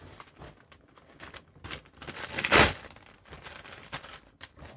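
Thin plastic packaging bag crinkling and rustling in fits and starts as a model-kit parts runner is handled and taken out of it, with one louder crackle about two and a half seconds in.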